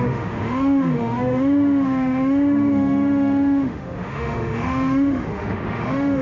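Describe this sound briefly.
Ski-Doo 600R E-TEC two-stroke snowmobile engine under load on a climb through deep snow. Its revs rise and fall again and again as the throttle is worked, easing off briefly several times.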